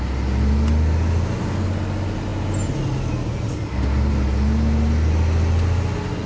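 Scania 124 360's inline-six diesel engine, heard from inside the cab, droning loudly on the engine brake as the truck is slowed through the gears. The drone drops away about one and a half seconds in and comes back strongly about four seconds in.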